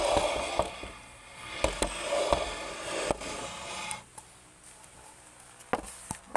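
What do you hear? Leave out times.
A sharp knock.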